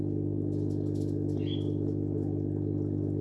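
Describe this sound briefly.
Steady low mechanical hum that does not change, with a few faint clicks.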